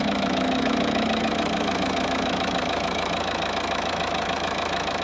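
Volvo V50's 1.6-litre four-cylinder common-rail diesel idling steadily with the bonnet open, running on freshly fitted, newly coded injectors; it idles a bit more relaxed, with less vibration.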